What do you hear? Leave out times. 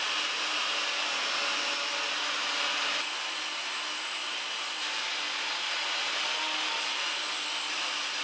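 A shop vacuum runs as dust extraction on a table saw while sheet board is cut, making a loud steady rushing noise.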